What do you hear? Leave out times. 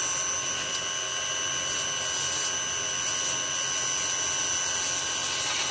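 Lathe running with a steady high-pitched whine made of several constant tones, with brief faint scraping as a hand-held cutter works the tip of a spinning brass bar.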